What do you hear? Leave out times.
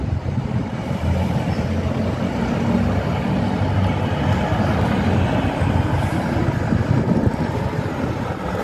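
Diesel bus engine running as a single-deck bus pulls away and passes close by.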